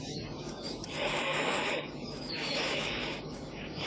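Common ostrich hissing in threat: three breathy hisses of about a second each, the last starting near the end.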